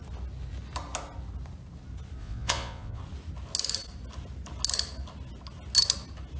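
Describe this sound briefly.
Ratchet wrench clicking as it is worked on the nut of an old grease gun's plunger rod: a few light metal clicks.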